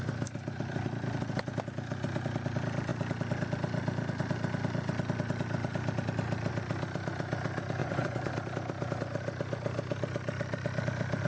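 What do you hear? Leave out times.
Two-stroke engine of a tuned Yamaha Aerox scooter running steadily on its first run after the build, through an aftermarket performance exhaust.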